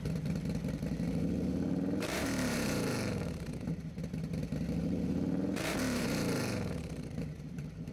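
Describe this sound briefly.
Harley-Davidson Milwaukee-Eight 128-cubic-inch V-twin with a Feuling 521 cam, through a D&D Big Bore exhaust, accelerating through several gears, its pitch climbing and dropping back at each shift.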